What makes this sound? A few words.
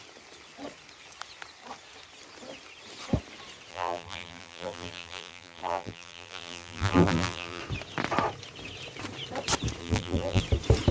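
chickens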